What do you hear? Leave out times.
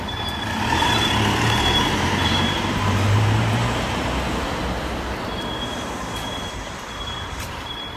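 Street traffic: a motor vehicle's engine rumbling close by, swelling and easing, with a faint high-pitched beep repeating in the background.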